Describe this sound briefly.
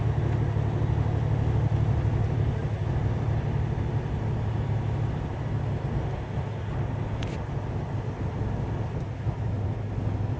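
Truck cab interior while driving.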